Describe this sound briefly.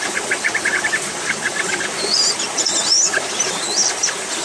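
Female yellow-vented bulbul (trucukan) giving its rapid chattering 'ropel' call in repeated bursts of quick notes.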